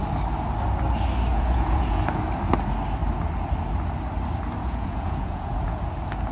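Rainy city street ambience: a steady hiss of rain and cars passing on the wet road, with footsteps on wet paving. A few sharp ticks stand out, the loudest about two and a half seconds in and another near the end.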